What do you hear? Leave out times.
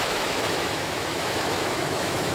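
Ocean surf breaking and washing up a sandy beach between lava rocks.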